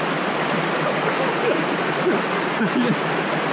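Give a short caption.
Snowmelt creek water flowing steadily.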